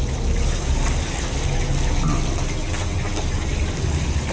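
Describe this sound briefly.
Chapli kababs frying in hot oil in a large karahi, a steady sizzling hiss. Sharp clicks of a metal spatula against the pan come now and then.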